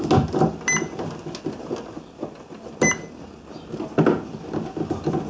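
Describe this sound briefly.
Multimeter probe tips clicking and scraping against the terminals of a MIG welder's mains on/off switch during a continuity test, with two very short high chirps from the meter. The continuity buzzer never holds a steady tone: there is no continuity through the switch, which is taken for a failed switch.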